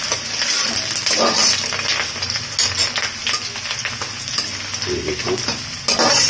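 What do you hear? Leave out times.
Chopped garlic and whole spices sizzling in hot mustard oil in a metal kadhai, stirred with a metal spatula that scrapes and clicks irregularly against the pan.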